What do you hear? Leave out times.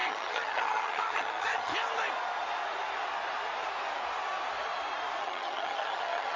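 Crowd and players at an American football game shouting and cheering.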